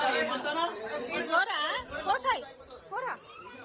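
A group of people talking over one another, with a few louder, swooping calls in the first half.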